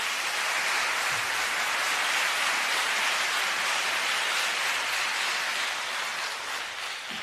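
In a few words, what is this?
applause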